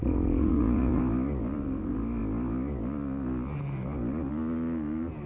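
Motor noise in a motocross FPV chase, its pitch rising and falling again and again with the throttle, loudest about half a second in.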